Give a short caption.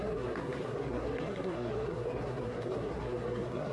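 A white plastic spoon stirring a pot of cabbage soup: a steady wet sloshing of cabbage and broth, with a few faint clicks of the spoon against the pot.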